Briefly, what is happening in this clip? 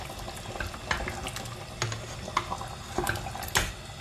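A spatula stirring a thick beef stew in a stainless steel stockpot: irregular knocks and scrapes of the utensil against the pot, with liquid sloshing, over a low steady rumble of the stew bubbling.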